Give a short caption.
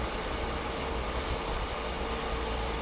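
John Deere combine running steadily, a heavy low rumble with a constant whine.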